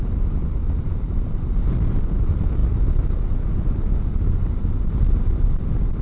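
Wind buffeting the microphone of a motorcycle-mounted camera at road speed: a loud, steady low rumble, with the motorcycle's road noise mixed in.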